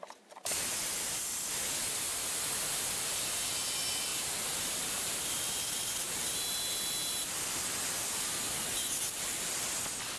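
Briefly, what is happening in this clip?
A hammer strikes a punch on a steel saw-blade knife blank, about five sharp metallic taps, marking hole positions.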